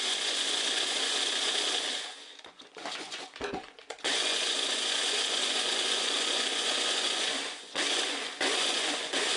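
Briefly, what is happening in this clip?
Kenwood hand blender with its chopper bowl grinding dry pretzel sticks to fine crumbs. The motor runs loud in three spells.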